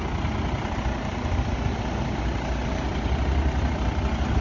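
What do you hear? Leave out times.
Heavy diesel truck engine idling steadily, a continuous low rumble.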